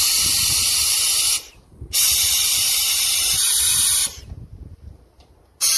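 Air-powered vacuum brake bleeder hissing as its trigger is pressed and released, drawing brake fluid out through the caliper's bleed nipple. It goes in three bursts that start and stop sharply: two of about two seconds each, then a short one near the end.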